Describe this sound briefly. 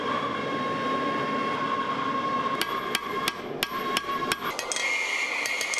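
A gas forge roars steadily.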